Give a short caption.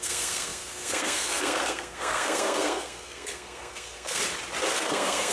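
Irregular clattering, knocking and rustling of household junk being picked up, shifted and bagged by hand, with a few louder knocks and a faint steady hum underneath.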